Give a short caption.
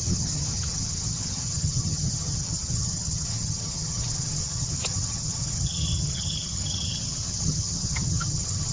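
Steady high-pitched insect drone in forest.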